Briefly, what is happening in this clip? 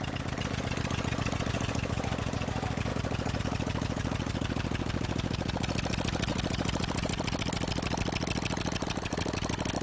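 Briggs & Stratton Vanguard 14 hp V-twin OHV engine running steadily on test after repair.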